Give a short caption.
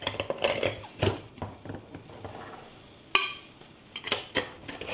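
Metal twist-off lids being screwed tightly onto glass jars, in several bursts of scraping and clinking with short pauses between.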